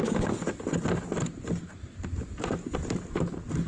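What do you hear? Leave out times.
Irregular clicks, taps and rustling as a wiring harness and its plastic connectors are pushed and tucked by hand into an ATV's battery bay.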